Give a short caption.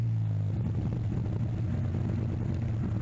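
Dodge Viper's V10 engine driving.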